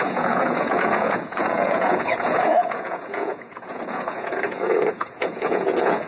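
Water splashing and slapping in a plastic kiddie pool as a dog jumps and snaps at the spray from a garden hose, in uneven bursts. Nearly three seconds in comes a short high-pitched vocal sound, the loudest moment.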